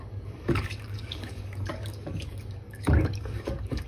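Lye solution sloshing and dripping in a plastic tub as a cast iron skillet is lifted from the bath, with a few sharp knocks, the loudest about three seconds in.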